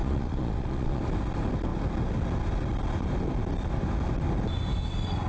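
Motorcycle riding at speed: steady wind rush over the helmet-mounted microphone with the engine running underneath, the bike slowing near the end. A brief thin high tone sounds about four and a half seconds in.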